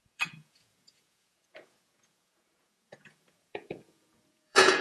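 Scattered clicks and knocks of cups, containers and utensils being handled on a tabletop, with one sharp knock about half a second in. A louder, longer clatter starts near the end.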